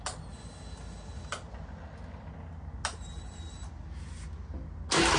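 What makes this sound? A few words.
switch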